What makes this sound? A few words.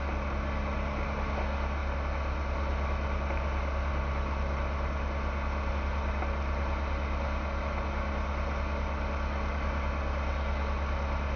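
aircraft engine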